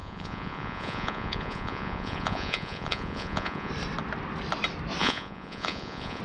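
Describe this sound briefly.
Footsteps tramping through wet marsh grass and mud, with a steady low rushing and many irregular sharp clicks and knocks.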